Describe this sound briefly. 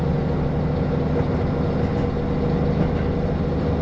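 Diesel railcar running at speed, heard from inside the passenger cabin: a steady low engine drone with even rolling noise.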